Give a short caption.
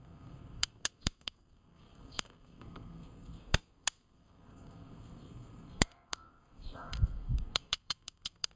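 Flintknapping: a rounded hammerstone tapping and scraping along the edge of a flint biface, giving sharp stone-on-stone clicks in quick clusters, with a few heavier knocks.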